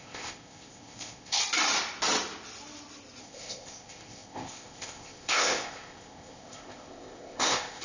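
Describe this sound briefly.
Packing by hand: plastic-wrapped goods and bags rustling as they are moved into a cardboard box.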